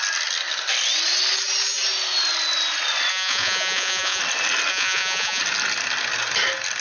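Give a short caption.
Electric angle grinder running and grinding the edge of a steel piece with a steady motor hum and rough grinding noise.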